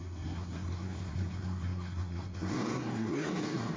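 Car engine running with a steady low rumble, then revving up loudly about two and a half seconds in.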